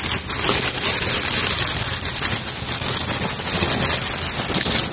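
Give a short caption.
Dry leaves crinkling and rustling as they are crushed and worked into a tinder bundle.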